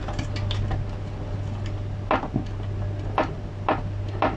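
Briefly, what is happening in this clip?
Small precision screwdriver turning a tiny screw into a plastic model part.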